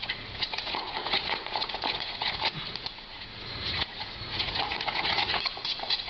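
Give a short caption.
Hand stirring and scraping of a thick geopolymer binder and mica filler paste with a small spatula in a plastic pot. It comes as a faint, continuous run of small scrapes and clicks.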